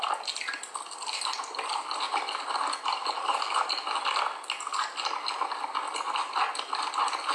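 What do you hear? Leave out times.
Raw cornstarch being chewed close to the microphone: a dense, continuous fine crunching and crackling.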